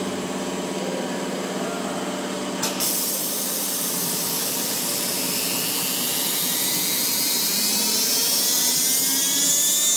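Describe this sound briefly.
CNC router spindle spinning up.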